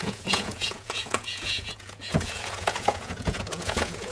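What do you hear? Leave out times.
A ferret scrabbling and digging in loose frost in a plastic freezer drawer: irregular scratching and crunching, with many sharp clicks and knocks.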